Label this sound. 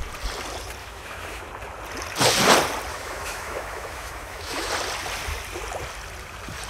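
waves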